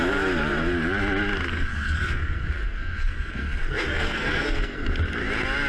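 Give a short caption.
Dirt bike engines at full throttle in a race start pack, led by the rider's own Yamaha YZ250F four-stroke single, the pitch rising and dropping again and again through gear changes, with wind rumble on the helmet camera.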